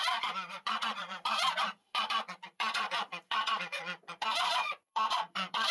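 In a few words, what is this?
goose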